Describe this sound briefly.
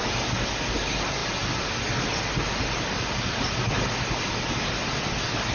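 Steady hiss and low hum of an open microphone, with a computer mouse clicking now and then.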